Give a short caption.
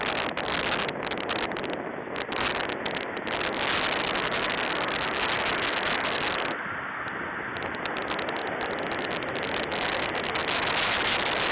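Car driving in traffic, with loud rushing road and wind noise buffeting the microphone.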